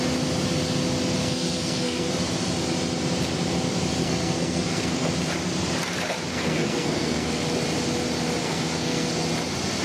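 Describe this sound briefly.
Volvo EC460CHR demolition excavator running steadily under load, its diesel engine and hydraulics making a constant hum. Over it come the crunching and cracking of wooden roof timbers and concrete being torn apart by the grapple, with a couple of sharper knocks.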